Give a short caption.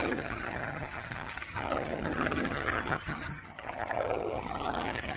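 Riding noise from a Giant Reign E+ e-mountain bike on a trail: wind buffeting the microphone over the rumble and rattle of the tyres on dirt, rising and falling with speed.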